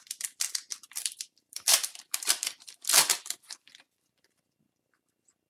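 A hockey card pack's plastic-foil wrapper being torn open and crinkled, with the cards slid out and handled: a quick run of crackles and rustles that stops about three and a half seconds in.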